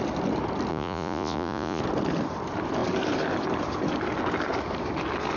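Steady rushing wind noise on the microphone over the rumble of an electric scooter's tyres rolling on dirt and gravel.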